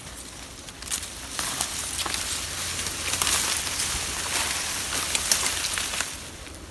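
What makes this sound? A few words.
rustling vegetation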